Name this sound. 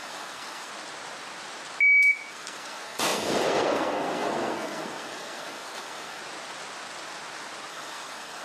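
rifle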